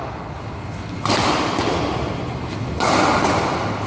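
Badminton racket strikes on a shuttlecock during a rally: three sharp hits, about a second in, at three seconds and near the end, each echoing in a large hall, with lighter taps between.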